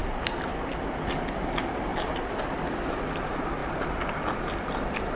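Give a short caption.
Chewing and wet mouth sounds of people eating rice and curry by hand, made up of many small irregular clicks and smacks over a steady background hiss.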